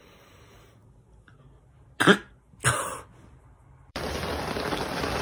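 Two short coughs about half a second apart, then, from about four seconds in, a steady hiss of noise.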